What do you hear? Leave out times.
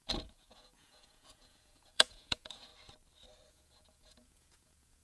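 Handling noise as a small action camera is moved and set in place.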